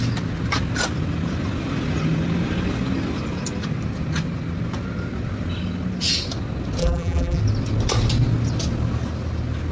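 City street traffic noise: a steady low rumble of passing vehicles, with a few sharp clicks, the loudest about eight seconds in.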